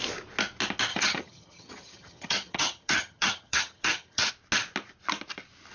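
A hammer striking the end of the armature shaft of an electric engine cooling fan motor, metal on metal, to drive the armature out of its bearing. The sharp blows come in a quick run of about three a second, with one more near the end.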